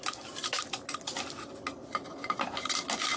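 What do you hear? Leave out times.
Handling noise on a workbench: scattered light knocks and clicks as plywood box pieces are fitted and set down.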